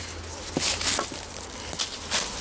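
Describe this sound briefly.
Hatchet chopping a forked branch on a wooden stump.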